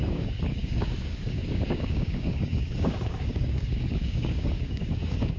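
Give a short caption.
Wind rushing over the camera microphone as a mountain bike rides fast down a hardpacked dirt trail, with tyre rumble and scattered knocks and rattles from the bike over bumps.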